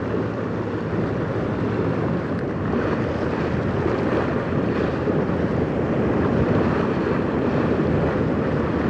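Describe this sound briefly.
Strong wind buffeting the microphone over choppy, whitecapped river water: a loud, steady rushing noise, with a faint low steady hum underneath.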